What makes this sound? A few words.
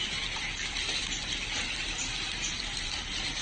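snake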